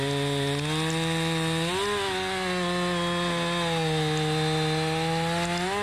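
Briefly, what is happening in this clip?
Stihl gas chainsaw at full throttle cutting through a cherry log, the engine running steadily under load.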